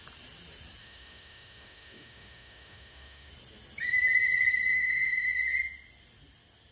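A single long whistle blast about four seconds in, one steady high tone held for about two seconds, the kind used on the platform as a departure signal for a train standing at a station. Faint steady hiss of the stopped train underneath.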